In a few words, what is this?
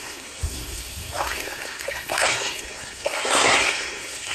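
water lapping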